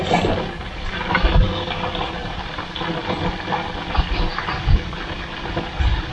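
Water splashing and sloshing, with irregular low thumps and a few short knocks.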